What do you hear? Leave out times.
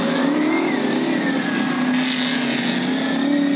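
Several dirt-track race car engines running hard, their revs rising and falling again and again as the cars race around the oval.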